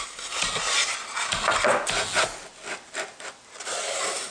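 A plywood panel handled and pushed into place against a plywood box: irregular wooden knocks and scraping rubs.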